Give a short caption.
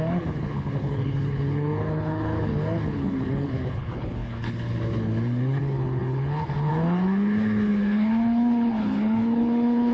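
Polaris 600 Switchback two-stroke twin snowmobile engine under throttle: it climbs.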